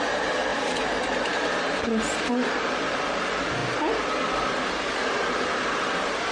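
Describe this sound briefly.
Steady fan-like hiss of moving air.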